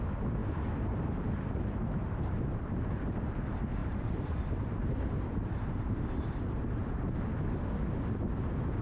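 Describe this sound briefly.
Steady low rumble of a car driving along a city street, road and tyre noise with a constant wash of traffic.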